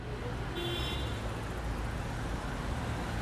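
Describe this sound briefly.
Emergency-vehicle siren in a fast yelp.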